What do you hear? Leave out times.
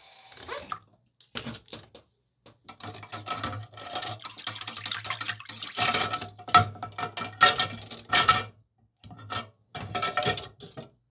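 Kitchen sink sounds: a few light clicks.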